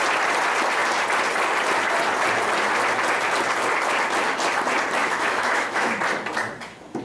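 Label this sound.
crowd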